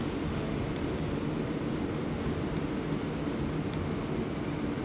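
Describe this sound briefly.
Bombardier R142 subway car running slowly with a steady rumble and motor hum, heard from inside the car as it brakes into a station.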